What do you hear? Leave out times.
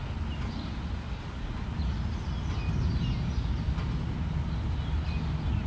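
Many small birds chirping over a steady hiss of gentle rain.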